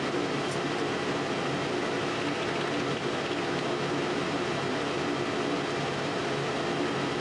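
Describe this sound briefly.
Grizzly G0690 cabinet table saw running steadily while narrow plywood strips are ripped into sled runners.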